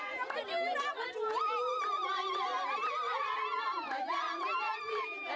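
A crowd of women talking and shouting all at once. About one and a half seconds in, one voice holds a long, high, wavering cry for about two seconds above the chatter.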